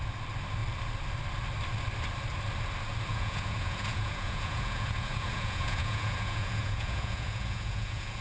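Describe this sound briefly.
Mercedes-Benz C280's engine running hard at track speed, heard from inside the cabin with steady tyre and wind noise.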